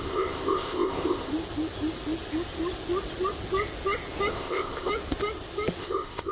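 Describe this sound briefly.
Steady high-pitched insect chorus.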